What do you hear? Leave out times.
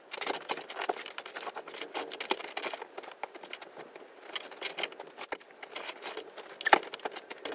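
Plastic crinkling and rustling with many small clicks, as stored yarn and knitting projects are handled and sorted.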